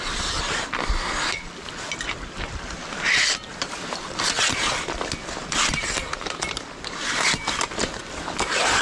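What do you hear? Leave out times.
Aluminium telescopic ladder being handled and extended, its metal sections knocking and clicking sharply many times, over a steady background hiss.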